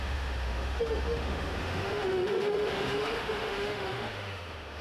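Off-road truck engine revving hard under load: a low rumble, then a higher wavering engine note that swells in the middle and eases off near the end.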